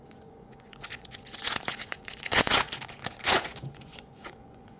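Foil wrapper of a Topps Chrome baseball card pack crinkling and being torn open by hand. It starts about a second in, with the loudest rips about halfway through and again a second later.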